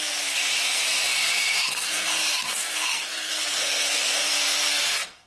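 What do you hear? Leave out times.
Cordless drill spinning a carbon steel wire wheel brush against an aluminum boat propeller blade, scouring the surface clean for brazing.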